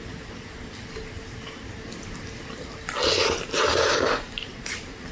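Chicken pho noodles and broth slurped from the spoon and chopsticks: two loud, noisy slurps back to back about three seconds in, with a couple of small clicks after.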